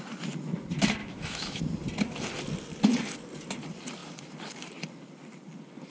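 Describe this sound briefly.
Scrap metal and mud being pulled off a magnet-fishing magnet by gloved hands and dropped into a rusty metal bucket: irregular scraping with about six sharper knocks spread through.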